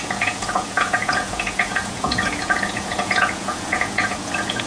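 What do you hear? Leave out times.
Filtered water trickling from the small outlet hole of a Brita filter cartridge into the water in the pitcher below.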